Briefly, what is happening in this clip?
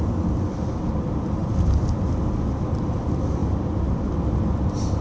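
Steady low rumble of a car's engine and tyre noise heard from inside the cabin while driving, with a few faint clicks now and then.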